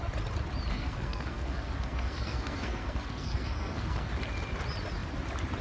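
Small birds chirping, a run of short high calls that rise and fall, about two a second, over a steady low rumble.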